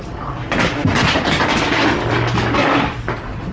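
Objects being handled and moved about on a kitchen counter: irregular rustling and light knocks, with one sharper clack near the end.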